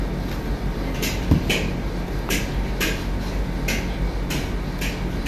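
A steady low hum with about ten faint, irregular clicks and ticks scattered over it.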